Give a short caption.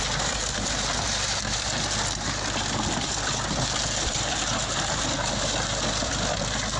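Steel Ford Ranger hood, used as a sled under a big-block engine, dragging and scraping over a dirt and gravel track as it is towed: a steady gritty hiss, with the tow vehicle's engine running low beneath it.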